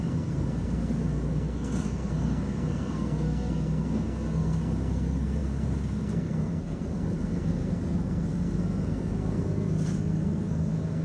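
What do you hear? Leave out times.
Cabin noise of a LiAZ-5292.22 low-floor city bus under way: the diesel engine's drone and the road rumble, with the engine pitch rising and falling as the bus speeds up and slows. A few short sharp clicks sound over it.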